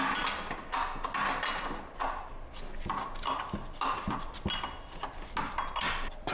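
Hand tools clinking against metal as a motor mount bolt is worked out: irregular sharp metallic clicks and taps. A brief low voice sound near the end.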